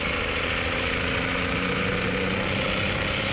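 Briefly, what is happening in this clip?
M35 'deuce and a half' army truck's engine running under load as the truck drives.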